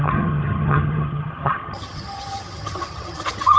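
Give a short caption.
Pig-tailed macaques.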